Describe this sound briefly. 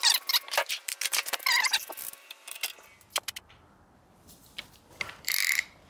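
Metal tools and bead roller parts being handled on a steel drill press table: scattered clinks, taps and light scrapes.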